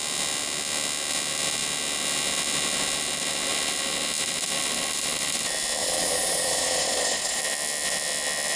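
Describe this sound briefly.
TIG welding arc on a cast aluminium gearbox bellhousing, buzzing with the hum of AC welding current.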